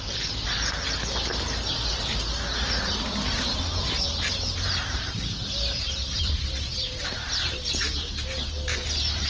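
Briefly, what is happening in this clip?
Outdoor ambience of birds chirping in many short, quick calls over a steady low rumble.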